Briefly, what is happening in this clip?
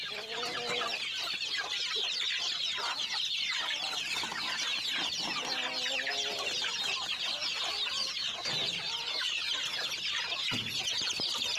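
A brood of young chicks peeping continuously in a dense high chatter.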